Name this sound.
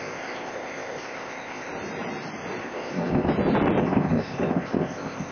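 train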